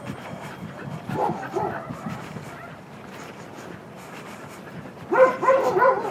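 A dog barking in the distance: a couple of faint barks about a second in, then a quick run of about four barks around five seconds in.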